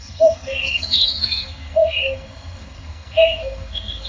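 Birds chirping, with a short two-note low call repeated three times about a second and a half apart, over a faint low rumble.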